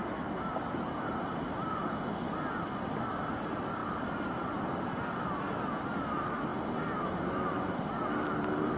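Steady distant city rumble heard from a hilltop, with a bird chirping over and over, short rising-and-falling notes about once or twice a second. Near the end a drawn-out, pitched call or horn-like tone joins in for about a second and a half.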